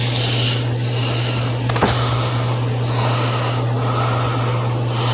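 A steady low electrical hum under a hiss that comes and goes, with one sharp click about two seconds in.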